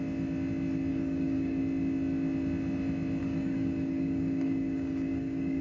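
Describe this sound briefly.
Jet airliner's engines and airflow heard inside the cabin during the climb: a loud, steady hum over a low rumble.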